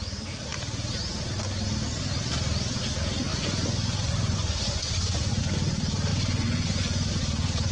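Outdoor ambience: a low rumble that grows louder partway through, under faint high chirping.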